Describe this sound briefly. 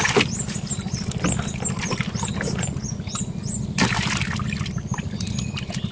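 Water trickling, dripping and splashing off a wet gill net as it is hauled over the side of a wooden canoe, with small knocks from handling the net and fish.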